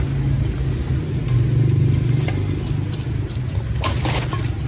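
Steady low rumble of motor traffic, with sharp racket strikes on a badminton shuttlecock during a rally. The loudest crack comes about four seconds in, and another follows just before the end.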